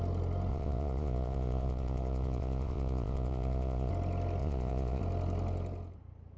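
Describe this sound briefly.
Old tractor's engine running steadily.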